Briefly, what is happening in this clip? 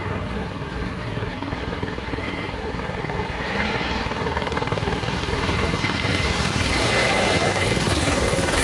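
Army helicopter passing low overhead.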